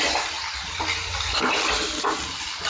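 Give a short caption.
A metal spoon stirring cauliflower curry in a metal pot, with a few scrapes and knocks against the pot, over a steady sizzle of the spiced mixture cooking.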